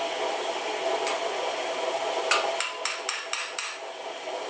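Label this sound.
hammer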